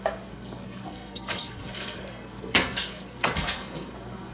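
Metal drywall stilts knocking and clunking on a hardwood floor as the wearer steps and shifts his weight on them: a handful of separate knocks, the loudest about two and a half and three and a half seconds in, over a steady low hum.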